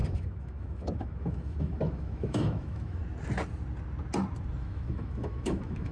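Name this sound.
truck hood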